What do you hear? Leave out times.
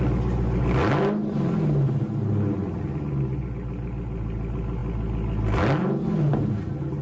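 A 2023 Dodge Challenger Scat Pack's 392 (6.4-litre) HEMI V8 idles through Walker Dynomax race bullet mid mufflers and the factory resonators and tips. It is revved briefly.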